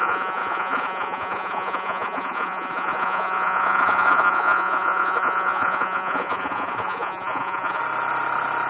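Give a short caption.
Honda NT700V's V-twin engine running at road speed, its note rising and falling as the throttle opens and closes through the curves, with several brief dips.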